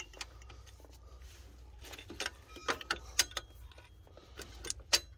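Light metallic clicks and clinks of steel alternator mounting bolts being handled and fitted into the bracket holes. A few sharper clicks come in the middle and near the end, over a faint steady low hum.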